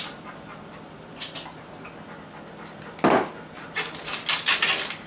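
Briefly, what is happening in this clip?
A dog panting.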